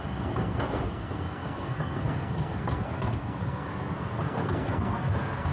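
Siemens Combino tram passing close by: a steady rumble of its wheels on the rails, broken by a few sharp clicks of the wheels on the track, with a faint steady high whine above.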